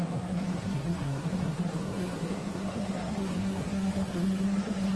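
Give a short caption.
Continuous rotary drum carbonization furnace line running under test: a steady, loud mechanical drone with a strong low hum from its drive and blower machinery.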